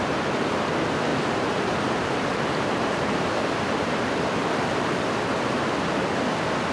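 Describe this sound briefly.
A fast, shallow stream rushing over rocks, a steady, even sound of water.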